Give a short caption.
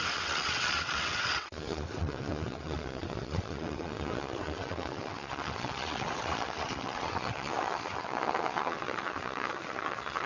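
Wind rushing over the microphone with road and traffic noise, recorded while riding an electric scooter.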